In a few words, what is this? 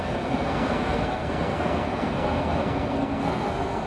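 electric train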